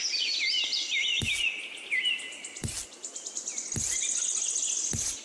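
High bird-like chirping and twittering, with five sharp knocks at regular intervals, about one every second and a quarter. A rapid pulsing tone cuts off just after the start.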